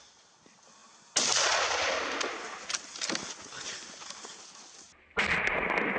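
Two gunshots at wild boar. The first comes about a second in, its echo rolling off over several seconds. The second comes about five seconds in and stays loud to the end.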